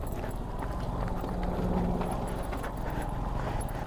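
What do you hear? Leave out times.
Motorcycle engine running steadily while riding, with wind and road rush on the microphone.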